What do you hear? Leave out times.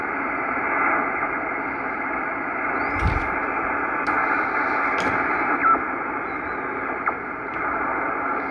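Ten-Tec Corsair II HF transceiver's receiver audio as the dial is tuned: steady band hiss through its narrow speech filter, broken by short whistles that slide in pitch as the tuning passes over signals. Sharp clicks are scattered through it.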